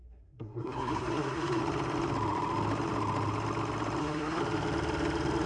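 A serger (overlocker) starts about half a second in and runs steadily at speed, stitching and trimming a dress side seam.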